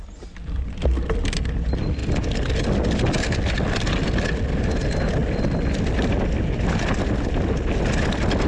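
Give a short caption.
Mountain bike riding a dirt trail: wind rumbling on the microphone with the tyres and bike rattling over the ground.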